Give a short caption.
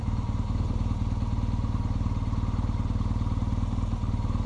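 BMW R1200 GS Adventure's flat-twin boxer engine running steadily while the motorcycle is ridden, heard as a continuous low rumble.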